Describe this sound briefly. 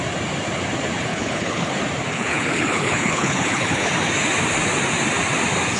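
Floodwater released through a dam's spillway gates, pouring down in a steady, dense rush of water.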